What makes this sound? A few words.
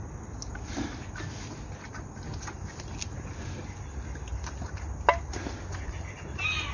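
rooster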